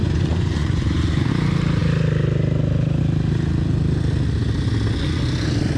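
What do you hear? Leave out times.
Several ATV (quad bike) engines running, the engine note rising and falling a few times with the throttle.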